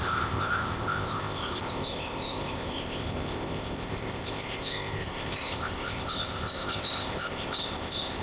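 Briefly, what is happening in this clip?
A steady chorus of insects chirping in a pulsing, rural summer ambience.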